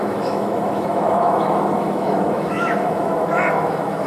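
Outdoor ambience in which a bird gives two short calls near the end, over a steady background hum.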